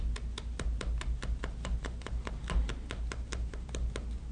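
A small comb raking quickly through spun rabbit-fur dubbing on a fly in a vise, in light, even strokes of about six a second.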